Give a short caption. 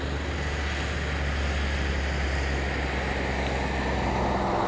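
Boeing 787-8 Dreamliner's jet engines running at taxi power.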